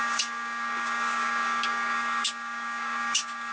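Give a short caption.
A steady motor hum with a whining tone runs under a few sharp knocks and clinks: a knife tapping on a wooden cutting board and metal pots and lids being handled.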